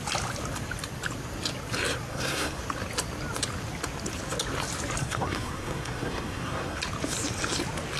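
Close-up eating sounds: a person chewing and biting food, with irregular sharp mouth clicks and lip smacks.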